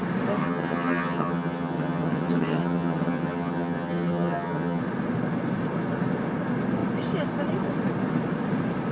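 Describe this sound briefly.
Steady road and engine noise heard inside a moving car's cabin, with a woman's voice faintly under it.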